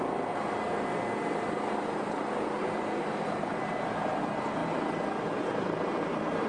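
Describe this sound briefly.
Helicopter engine and rotor running steadily, heard from inside the cockpit: a dense, even rushing noise with thin, steady high whines over it.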